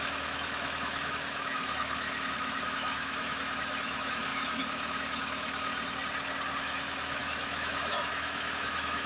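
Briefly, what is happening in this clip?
Landini tractor's diesel engine running steadily while it works a hydraulic grab loader.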